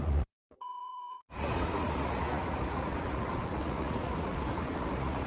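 A short single beep in a brief dropout near the start, then steady rolling noise of a loaded luggage trolley's wheels on a tiled floor, over the hum of a large hall.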